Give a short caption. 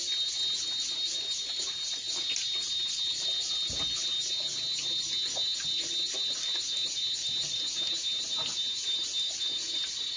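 Insects calling in a high, steady chorus with a fast, even pulse.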